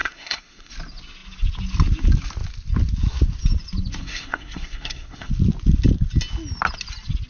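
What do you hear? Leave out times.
Stones knocking and scraping as they are set by hand into a low dry-stone wall: a string of irregular sharp clacks over low rumbling.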